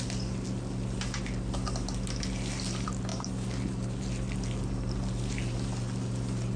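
Spatula folding toasted walnuts and chocolate chips into a stiff batter in a bowl: scattered soft scrapes and small clicks over a steady low hum.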